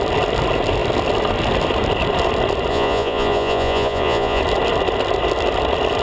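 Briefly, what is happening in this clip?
Steady wind and road noise on a handlebar-mounted action camera while riding a road bicycle.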